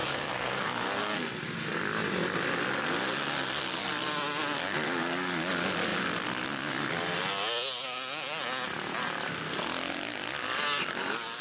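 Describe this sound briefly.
Several motocross bikes racing on a dirt track. Their engines rev up and down as they accelerate out of corners and pass close by, with the pitch rising and falling again and again.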